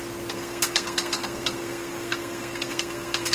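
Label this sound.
monitor buttons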